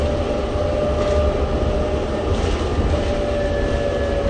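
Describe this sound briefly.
Inside a 2008 New Flyer C40LFR natural-gas transit bus under way: a steady low engine and road rumble.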